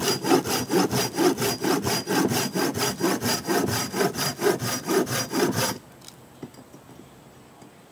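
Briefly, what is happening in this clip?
Silky Gomboy folding pull saw cutting through a small branch by hand, with rapid, even back-and-forth strokes.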